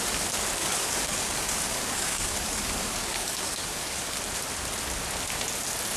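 Heavy rain coming down hard in a steady hiss, with scattered close drops ticking.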